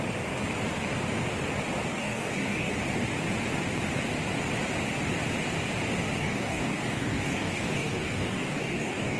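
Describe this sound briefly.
Steady rushing of a flood-swollen river in spate, muddy water churning over rocks and small falls.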